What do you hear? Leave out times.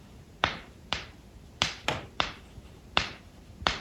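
Pen tip tapping dots onto paper to make small flowers.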